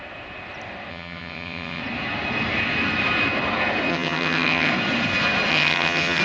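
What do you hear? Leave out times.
Boeing 737 jet airliner climbing out at takeoff thrust.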